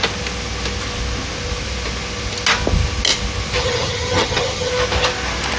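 Clicks and knocks of plastic and metal parts being handled inside an opened HP LaserJet 1010 printer, over a steady low hum. Two sharp knocks about two and a half and three seconds in are the loudest sounds.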